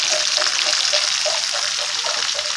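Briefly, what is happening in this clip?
Snakehead fish pieces frying in hot oil in a metal wok, a steady loud sizzle as the pieces are turned with tongs.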